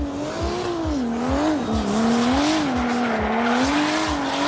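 Drift car engine revving up and down in quick swells as the car slides sideways, with tyre squeal and hiss from the spinning rear tyres. The engine pitch settles to a steadier note near the end.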